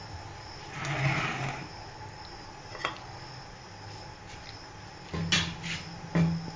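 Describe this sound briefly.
A metal spatula scraping and clinking against an aluminium pot while stirring sugar in hot, lightly sizzling oil as it browns.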